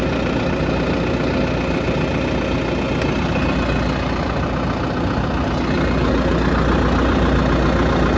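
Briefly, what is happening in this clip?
New Holland TD5040 tractor's diesel engine idling steadily with the hood open.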